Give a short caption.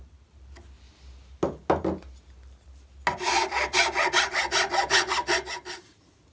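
Hickory hammer handle clamped in a vise being filed by hand.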